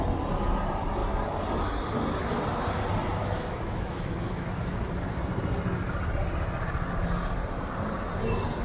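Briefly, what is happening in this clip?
Steady city street traffic: cars and motor scooters running close by, a continuous low rumble with no single event standing out.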